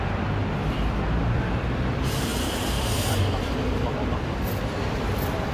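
City bus running in street traffic, with a hiss of compressed air about two seconds in that lasts about a second, from the bus's air brakes or doors.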